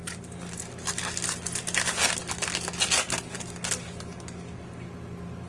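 Crinkling and rustling of a foil trading-card pack wrapper being handled, in a quick run of crackles from about half a second in to about three and a half seconds in.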